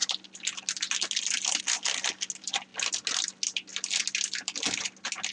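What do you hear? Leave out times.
Plastic zip-top bag crinkling and crackling irregularly as hands squish and knead raw chicken strips and marinade inside it.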